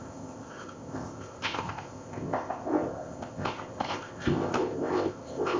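Hands rubbing and tapping along a wall-mounted T5 LED tube light and its cord: a run of irregular soft scrapes and knocks, the loudest knock about four and a half seconds in.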